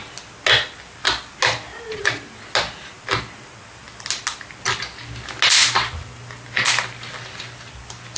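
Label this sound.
slime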